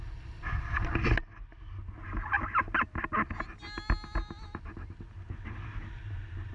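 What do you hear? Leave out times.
Wind rushing over the microphone of a camera on a tandem paraglider in flight, a steady low rumble.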